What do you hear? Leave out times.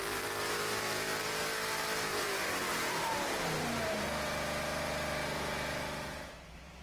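Holden 308 cubic-inch V8 making a full-throttle power pull on an engine dyno.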